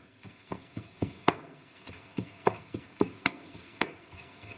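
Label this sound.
mortar and pestle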